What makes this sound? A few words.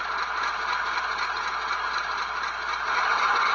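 model locomotive decoder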